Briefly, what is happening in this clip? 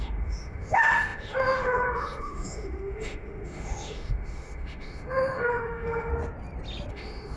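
Dogs barking now and then.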